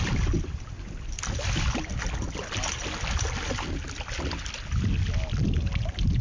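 Hooked redfish (red drum) splashing and thrashing at the water's surface as it is reeled to the kayak and netted, over low wind buffeting on the microphone. The splashes come in repeated short bursts, mostly in the first half.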